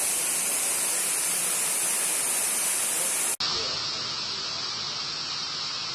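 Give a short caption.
Steady rush of a waterfall and the fast stream below it, a loud, even hiss.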